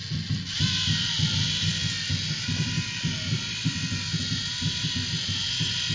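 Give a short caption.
Small electric motors of a LEGO Mindstorms EV3 robot whining faintly as it drives. The whine is steady with a slight waver in pitch.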